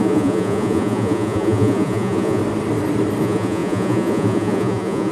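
An old car's carbureted engine running steadily at idle.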